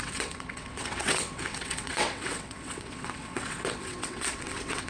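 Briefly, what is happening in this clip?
Scissors cutting open a plastic mailer while the plastic crinkles and crackles as it is handled: irregular snips and rustles.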